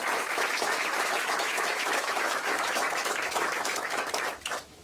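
Audience applauding, a dense clatter of many hands that dies away about four and a half seconds in, leaving a few last claps.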